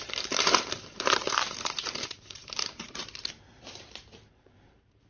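Foil trading-card pack wrappers crinkling and tearing as they are ripped open and pulled off the cards by hand. The crackling is dense for about three and a half seconds, then fades to a few faint rustles and stops.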